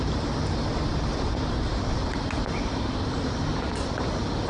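Steady chorus of insects over a faint hiss, with a few short, sharp clicks a little past the middle.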